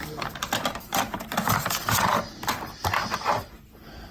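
Irregular plastic clicks and clacks of a cassette tape being handled and loaded into a cassette deck, dying down about three and a half seconds in.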